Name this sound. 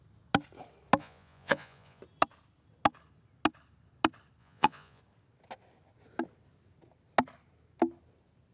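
hammer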